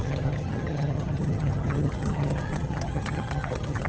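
Wind buffeting an outdoor action-camera microphone with a steady low rumble, under faint chatter of a crowd of spectators. Scattered sharp clicks come in the second half.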